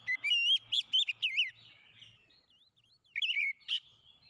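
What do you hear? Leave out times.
Oriental magpie-robin (kacer) singing.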